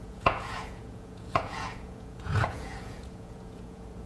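Chef's knife slicing through cooked chicken breast on a wooden cutting board, the blade knocking on the board three times, about a second apart.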